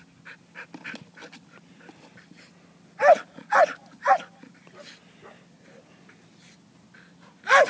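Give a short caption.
A dog barking in loud, short single barks, as guard barking in protection training.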